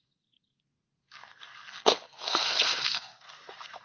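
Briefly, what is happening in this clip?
A spade digging wet mud: about six rounds of a sharp strike as the blade bites in.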